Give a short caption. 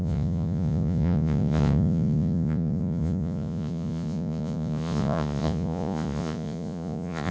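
A steady low hum from an unseen motor or engine, made of several even tones, with brief rustles and clicks now and then as dry grass and weeds are pulled up by hand.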